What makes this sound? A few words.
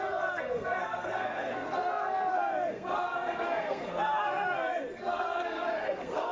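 crowd chanting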